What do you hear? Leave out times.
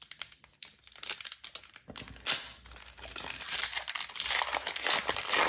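A small plastic trading-card pack wrapper being peeled open and crinkled by hand.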